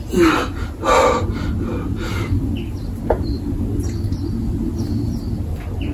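A weightlifter breathing hard while holding a barbell overhead: two strong exhales about half a second and a second in, then a softer one. Faint bird chirps and a single light click come later, over a low steady outdoor background.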